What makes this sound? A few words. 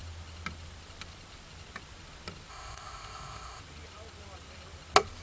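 bat hit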